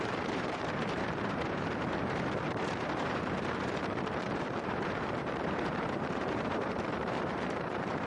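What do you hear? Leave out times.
Steady wind rushing over the microphone of a vehicle travelling along a road, with the vehicle's running noise underneath.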